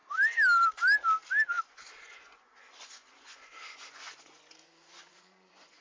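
A person whistling three quick notes that each rise and fall, close to the microphone, a call to a dog, followed by fainter scuffling noise.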